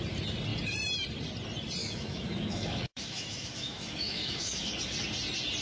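Many small caged finches chirping and twittering together in a steady chatter, with one short trill about a second in. The sound drops out for an instant about three seconds in.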